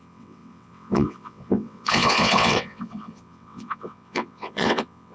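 Hobby paint bottles handled on the bench: several sharp clicks and, about two seconds in, a brief rapid rattle lasting under a second.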